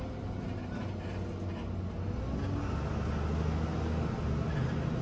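Alexander Dennis Enviro300 single-deck bus's diesel engine idling while the bus stands, heard from inside the saloon as a steady low hum that grows a little louder about two seconds in.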